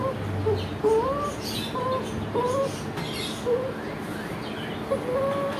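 A puppy whimpering while its freshly cropped ear is handled: a string of about seven short, high whines, some rising in pitch, with a longer one near the end.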